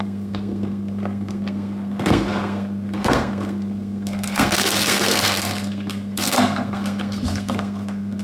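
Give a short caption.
A cardboard box and plastic bags of LEGO pieces being handled on a stone countertop.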